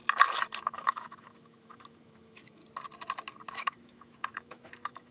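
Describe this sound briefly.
Electric drill boring holes through PVC pipe: one run winds down.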